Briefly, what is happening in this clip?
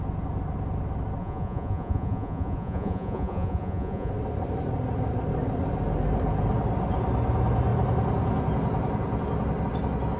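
MAN Lion's City Hybrid bus's 10.5-litre MAN D2066 straight-six diesel running steadily.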